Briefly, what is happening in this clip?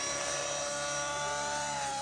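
Align T-Rex 700N nitro RC helicopter in flight: its two-stroke glow engine and rotor whine rise and fall in pitch again and again as it swoops, climbs and dives through manoeuvres.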